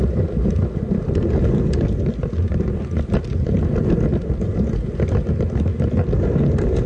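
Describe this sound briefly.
LEGO train running on plastic LEGO track, heard from a GoPro riding on the train: a loud, steady rumble and rattle of the wheels and motor, with occasional sharp clicks.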